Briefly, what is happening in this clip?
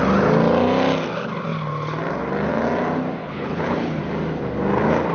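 Ram pickup truck doing donuts. Its engine revs hard, rising and falling again and again, over the squeal of spinning tyres.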